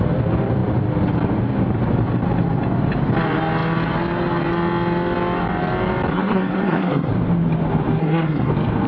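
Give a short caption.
Spec Miata's four-cylinder race engine heard from inside the cockpit, running hard under load.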